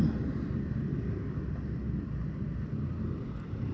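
Steady low rumble of heavy road traffic and a moving vehicle, with wind noise on the microphone.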